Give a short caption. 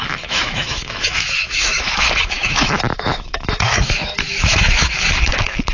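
Camera handling noise: hands and fabric rubbing and scraping over the microphone.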